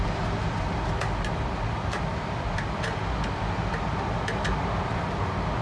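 Sharp small clicks, about seven scattered over a few seconds, from wire ends and terminal screws being worked on a PID temperature controller's socket, over a steady background hum.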